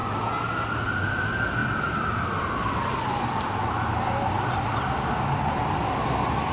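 An emergency vehicle's siren wailing, its pitch rising and falling slowly, about one full swing every four seconds, over a low steady rumble of city noise.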